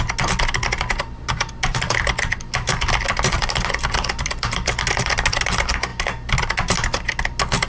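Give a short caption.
Typing on an Apple Extended Keyboard II with tactile Mitsumi Alps-style switches and PBT keycaps: a dense, rapid run of keystroke clicks.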